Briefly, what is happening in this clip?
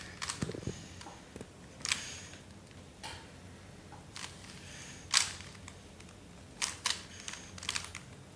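Plastic 3x3 Rubik's cube being turned by hand: sharp clicks of the layers snapping round, in irregular clusters with short pauses between.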